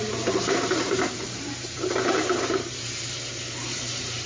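Shrimp sizzling in butter in a frying pan, with two bursts of scraping and sloshing, about half a second and two seconds in, as the pan is shaken and tossed.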